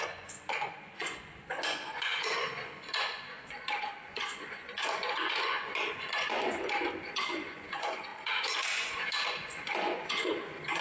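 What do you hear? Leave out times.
Marbles rolling down a handmade wooden zigzag marble run: a steady rolling rattle broken by many irregular clacks and knocks as the balls drop at the turns and strike the wooden tracks.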